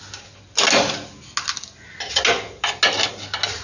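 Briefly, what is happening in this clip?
Screwdriver undoing the mounting screws of a gas geyser's lighter (ignition) kit box: irregular metal clicks, scrapes and rattles.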